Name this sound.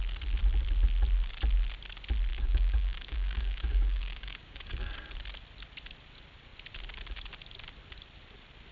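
wind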